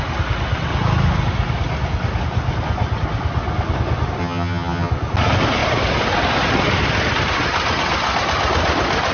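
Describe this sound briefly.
The 24 hp single-cylinder diesel engine of a three-wheeled công nông farm truck chugging with a rapid steady beat as the truck drives along loaded with sand.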